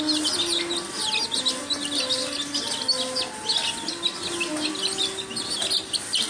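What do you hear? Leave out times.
Young chicks peeping rapidly and without pause, with a hen's low clucks underneath.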